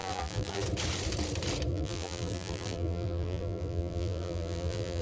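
A plastic bag crinkling as chestnuts are tipped out of it onto aluminium foil on a stove top: a rustling with a few small knocks that stops about three seconds in.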